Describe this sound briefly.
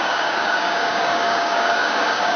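Tineco Floor One S7 Steam cordless wet-dry floor cleaner running, its suction motor giving a steady whine over an even rushing hiss as it vacuums up liquid from the floor. Suction is at the raised power that its auto mode sets on detecting heavy dirt.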